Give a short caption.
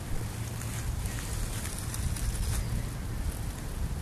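Wind buffeting the microphone with a steady low rumble, over faint rustling of dry grass and nest fur being parted by hand.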